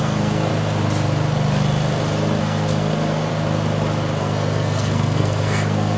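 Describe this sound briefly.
An engine running steadily at idle, a low even hum, with a few faint clicks over it.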